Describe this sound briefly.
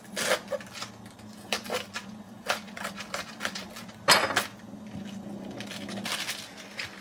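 Lettuce leaves being torn apart by hand on a plastic cutting board, a run of irregular sharp crunchy snaps.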